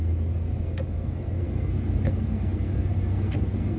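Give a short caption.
Cabin sound of a 1961 Rover P4 100 on the move: its 2.6-litre straight-six engine and road noise, a steady low drone.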